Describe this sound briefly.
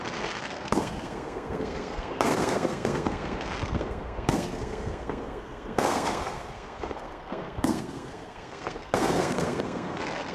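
A 12-shot consumer firework cake (Atomic Cannon) firing: the lit fuse hisses briefly.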